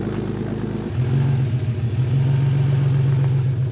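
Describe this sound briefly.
Off-road vehicle engine running, its revs stepping up and down several times under throttle, with a few sharp clicks.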